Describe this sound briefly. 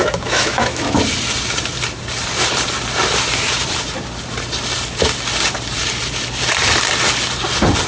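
Plastic wrapping crinkling and tearing as small airbrush paint jars are unwrapped by hand, with scattered clicks and knocks from the jars and the cardboard box being handled.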